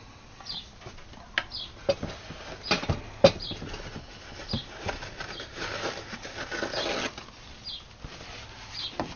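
A bird chirps a short, falling note over and over, about once every second or so. Under it are small clicks and knocks of hands working at a cabinet, the sharpest about three seconds in, and a short stretch of rubbing.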